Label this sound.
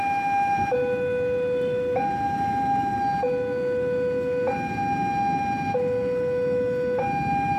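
level crossing alarm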